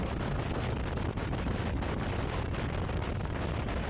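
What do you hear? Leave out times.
Steady wind rush on the microphone of a camera riding on a moving motorcycle, over a low, even rumble of the bike and road.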